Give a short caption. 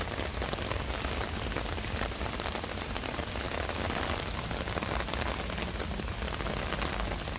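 Heavy rain pouring steadily in a dense, even hiss of drops on the street and surfaces, with a steady low rumble underneath.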